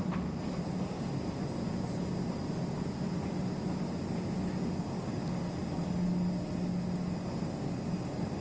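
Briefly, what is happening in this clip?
Singapore MRT train heard from inside the carriage: a steady low hum and rumble.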